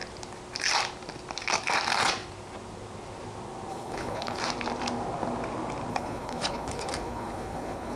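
Plastic-foil football sticker packet crinkling loudly as it is torn open, in short crackly bursts about one and two seconds in. Then a softer rustle of card and wrapper as the stickers are slid out, with a few light clicks.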